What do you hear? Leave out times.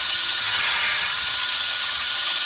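Table saw running and cutting through plywood.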